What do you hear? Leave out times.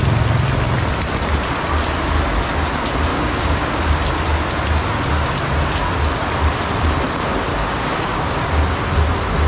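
Heavy rain falling, a steady even hiss.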